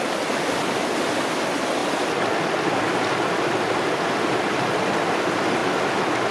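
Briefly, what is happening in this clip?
Fast, high water of a rain-swollen, flooding creek rushing and churning steadily over rocks and around the bridge piers.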